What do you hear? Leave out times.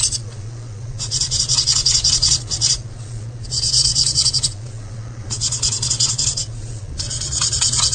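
Felt-tip marker colouring on paper.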